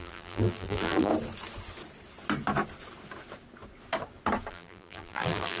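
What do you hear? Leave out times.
Irregular knocks, thuds and clatter of groceries being carried into a small wooden boat cabin and unpacked: bags set down and cans and packets placed on the table.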